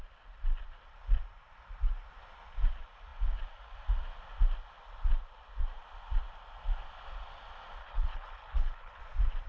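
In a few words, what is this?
footsteps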